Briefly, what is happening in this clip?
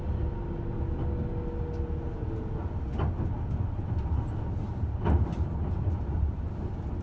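Onboard running sound of a JR Shikoku 8000 series electric train with Toshiba GTO inverters: a steady low rumble with occasional sharp clacks from the wheels and track.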